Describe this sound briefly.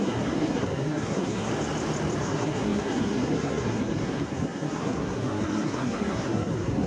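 V/Line VLocity diesel multiple units running close by at the platform: a loud, steady diesel engine and train running noise without any pause.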